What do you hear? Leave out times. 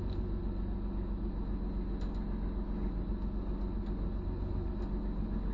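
Rally-prepared BMW E36 325's straight-six engine idling steadily while the car is stationary, heard from inside the stripped cabin.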